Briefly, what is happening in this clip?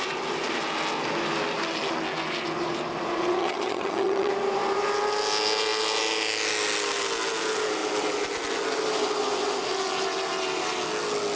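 Stock car engines of a racing field lapping the oval at speed. Their pitch rises and falls in slow waves.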